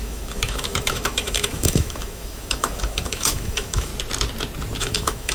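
Typing on a computer keyboard: a run of irregular keystroke clicks, a few of them louder than the rest.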